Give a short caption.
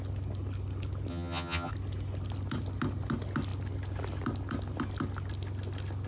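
Liquid sloshing and a spoon stirring in a multi-cooker's pot of soup, with scattered sharp clicks and taps.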